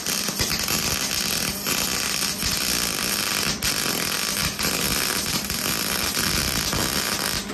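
Electric arc welding on galvanized steel strut: the arc's steady, dense crackle and sizzle, which cuts off suddenly near the end. The welder says the zinc galvanizing is keeping the weld from burning in well.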